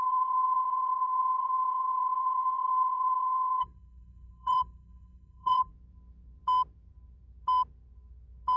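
Videotape line-up test tone, one steady pitch held for about four and a half seconds before cutting off sharply, then the countdown leader's short beeps at the same pitch, five of them one second apart.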